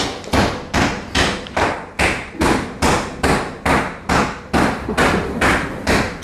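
Repeated hard blows on a kitchen work surface at a steady pace, about two and a half a second, each one sharp with a short ringing decay.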